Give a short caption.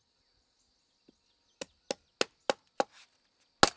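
Axe splitting a firewood log on a chopping block: a series of sharp wooden knocks and cracks at irregular intervals, some in quick pairs.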